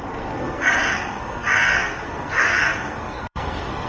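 Carrion crow cawing three times, about a second apart, each caw a harsh call of roughly half a second.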